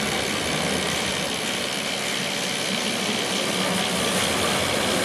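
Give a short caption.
Historic Lisbon electric tram, a Carris Remodelado, running past on its street rails.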